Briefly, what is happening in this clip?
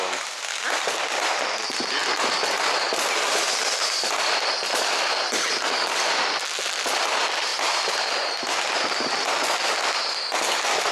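Many fireworks going off at once: a dense, continuous crackle of firecrackers and bangs, with a high whistle sounding on and off.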